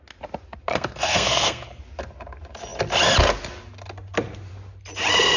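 Cordless drill with a socket driving in the fasteners of the engine cover on a lawn-tractor engine. It runs in three short bursts, and the motor's whine drops in pitch as the last burst winds down.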